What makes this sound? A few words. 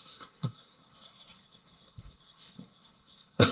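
cough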